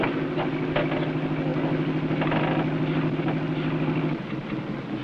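A large engine of heavy machinery running steadily, with a fine rapid pulse and a few light knocks over it. It cuts off abruptly about four seconds in.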